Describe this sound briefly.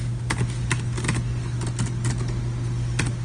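Keystrokes on a laptop keyboard.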